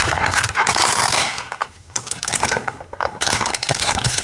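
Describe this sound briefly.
A rope descender being opened and rope pulled out of it, with its metal hardware clicking and rattling.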